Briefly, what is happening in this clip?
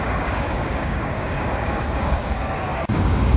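Road traffic at a busy junction.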